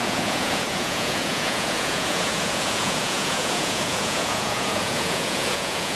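Small waterfall cascading over rocks into a pool, a steady, unbroken rush of water.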